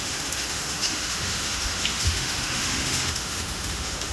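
Steady rain falling, with scattered drips ticking close by over a low rumble and a brief thump about two seconds in.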